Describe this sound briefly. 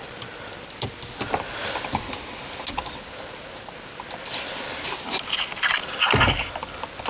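Irregular clicks, knocks and rustling from someone shifting about inside a car's cabin while handling a camera.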